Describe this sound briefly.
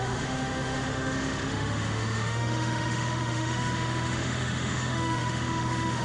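Compact tractor engine running as the tractor is driven.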